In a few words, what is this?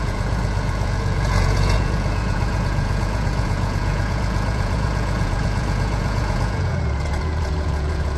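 tractor engine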